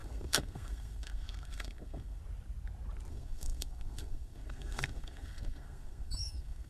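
Wind buffeting the microphone and small waves lapping at the boat's hull, with a few scattered sharp clicks. Short, high seabird calls come twice near the end.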